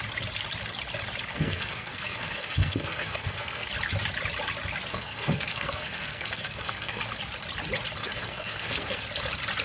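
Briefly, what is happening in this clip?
A steady hiss like falling or running water.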